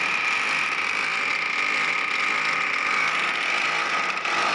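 Electric power tool starting abruptly and running steadily at full speed: a high motor whine over a rough rasping noise.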